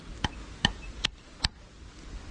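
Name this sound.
knocking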